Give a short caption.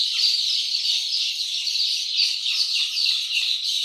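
A large flock of week-old Rhode Island Red chicks peeping continuously: a dense, high-pitched chorus of many overlapping cheeps.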